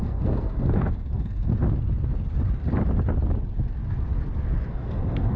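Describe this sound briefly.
Strong sandstorm wind buffeting a handlebar-mounted action camera's microphone.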